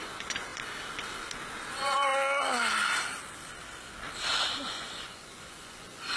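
A person's long sigh, falling steadily in pitch, followed by two hard breaths out. A few faint clicks come before it.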